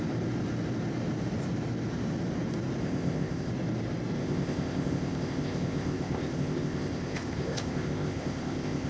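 Steady in-flight cabin noise of a Boeing 777-200ER, heard from a window seat beside its GE90 engine: a loud, even, low roar of engine and airflow. Two faint ticks come about three-quarters of the way through.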